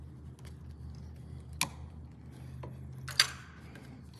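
Two sharp metallic clicks from hand tools and a small spring being worked into the blower drive housing of a Detroit Diesel 8V92TA, the second louder with a brief ring, over a steady low hum.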